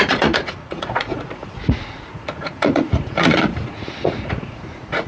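Irregular metal clicks and rattles as a screwdriver works the fittings of flexible steel conduit at a steel junction box, the flex conduit clattering as it is handled, with one dull knock in the middle.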